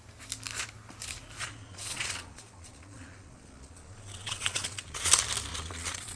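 Thin Bible pages being leafed through by hand: a run of short papery rustles and flicks, the loudest about five seconds in, over a low steady hum.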